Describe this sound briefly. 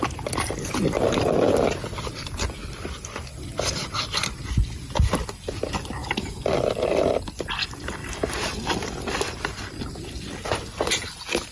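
A knife and hands cutting and tearing apart a fire-roasted carcass on banana leaves.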